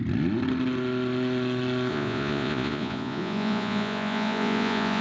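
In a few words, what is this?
UTV engine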